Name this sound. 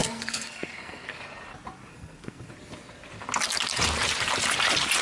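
car tyre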